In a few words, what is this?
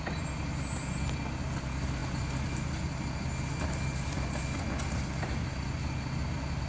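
garbage truck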